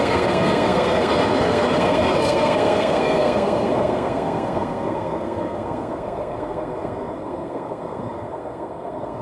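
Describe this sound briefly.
Container freight wagons rolling past on the track, a steady rumble with several steady high tones over it.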